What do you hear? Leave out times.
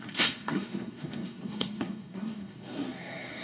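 A few light taps and clicks.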